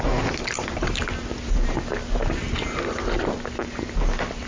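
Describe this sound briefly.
Close-miked chewing of cheese pizza: wet lip smacks and sharp mouth clicks, scattered and irregular.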